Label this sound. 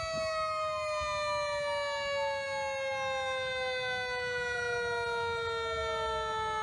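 siren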